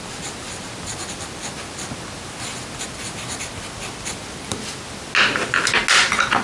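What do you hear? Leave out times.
A pencil writing small letters on paper in faint, light scratching strokes.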